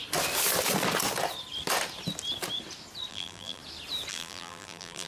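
Someone handling the contents of an open suitcase: about a second of loud rustling and knocking, then single sharp clicks about one and a half and four seconds in. Small birds chirp repeatedly in the background.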